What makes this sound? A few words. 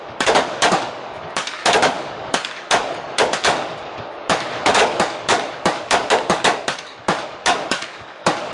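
rifle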